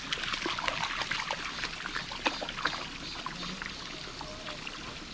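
Shallow pool water splashing lightly and trickling around a Boston terrier's legs as it wades, with many small splashes over a steady trickle.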